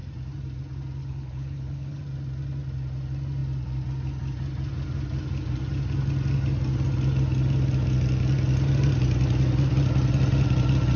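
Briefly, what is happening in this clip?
Benelli 750 Sei's air-cooled inline six-cylinder engine revved with a series of quick throttle blips, each rising and falling in pitch.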